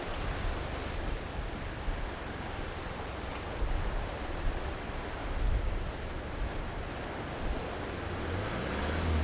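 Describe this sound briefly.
Strong wind buffeting the microphone, with surf and a four-wheel-drive vehicle's engine running underneath.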